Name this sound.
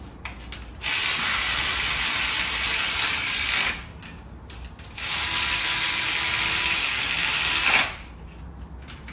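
power ratchet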